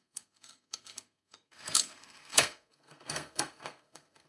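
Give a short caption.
Metal clicking and clattering of a bicycle chain being worked by hand.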